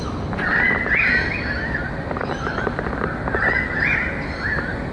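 A bird calling twice, a short warbling call repeated about three seconds apart, over steady outdoor background noise.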